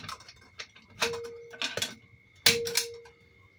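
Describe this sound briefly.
Steel clutch plates from a 4L60E's clutch packs clinking and clattering against each other and the bench as they are handled. There are a dozen or so short metallic knocks, a few with a brief ring.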